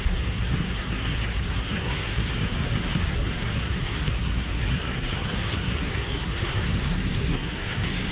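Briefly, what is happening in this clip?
Heavy rain hitting the car's roof and windshield, heard from inside the cabin over the steady low drone of the car driving on the wet road.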